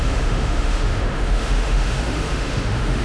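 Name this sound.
street traffic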